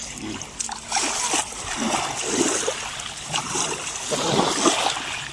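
Water splashing and sloshing in several uneven washes, with a few small knocks.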